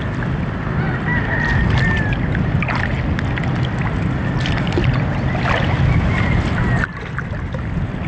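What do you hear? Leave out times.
Wind buffeting the microphone over choppy sea water, with water sloshing and splashing now and then. A few faint short chirps come and go.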